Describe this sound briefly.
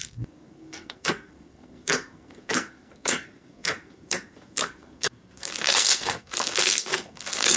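Hands squeezing, cracking and peeling slime- and clay-coated squishy toys and a foam-bead ball, with crackling, crunching and tearing.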